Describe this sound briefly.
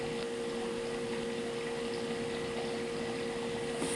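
Kelvin water dropper's two water streams falling into galvanized metal buckets: a steady splashing with a steady hum underneath.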